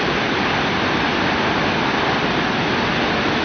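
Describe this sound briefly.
Waterfall rushing steadily, falling white water over rock.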